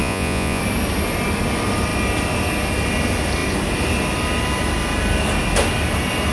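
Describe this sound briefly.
Electric key-cutting machine running steadily with a low hum and a high whine, its cutter working a key blank.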